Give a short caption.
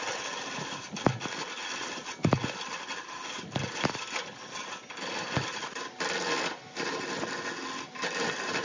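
A turning tool cutting a spinning wood blank on a wood lathe: a steady rough scraping of the tool shaving the wood, broken by frequent irregular sharp clicks and knocks.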